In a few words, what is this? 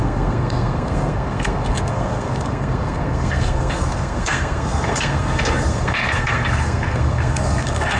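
yoke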